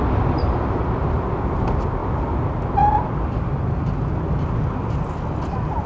Berlin: Vermessungspunkt Friedelstraße / Maybachufer - Klangvermessung Kreuzkölln ::: 04.06.2010 ::: 00:13